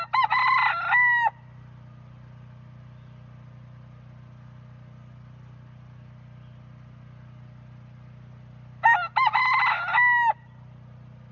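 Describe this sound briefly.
A kitten purring in a steady rhythm of long in-and-out breaths.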